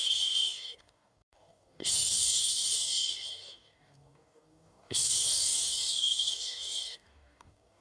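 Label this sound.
shushing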